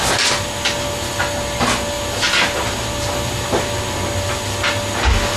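Scattered faint clicks and knocks with a few dull thumps, from things being handled and moved out of sight, over a steady low electrical hum.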